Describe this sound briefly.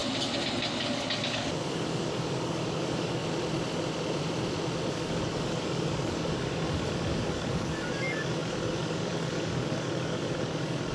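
Backhoe loader's diesel engine working under load as the front bucket pushes soil along a dirt road.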